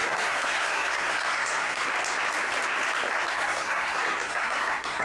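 Audience applauding steadily, a dense patter of many hands clapping that starts to tail off near the end.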